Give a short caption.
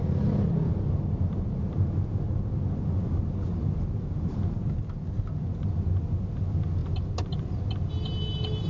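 Steady engine and road rumble of a car heard from inside its cabin while driving.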